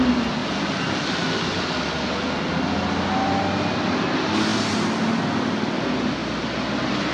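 Traffic on a rain-wet city street: a steady hiss of tyres on wet asphalt under a low engine hum, with a brighter hiss swelling briefly about halfway through as a vehicle passes close.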